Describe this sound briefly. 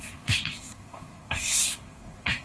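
Chalk writing on a chalkboard: faint, sharp taps of the chalk striking the board as letters are formed.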